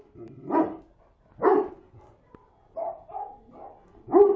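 Dog barking: a run of about seven short barks, roughly a second apart at first and coming quicker near the end.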